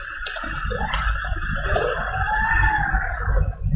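A few sharp computer mouse clicks, one about half a second in and another about two seconds in, over a steady low background hum.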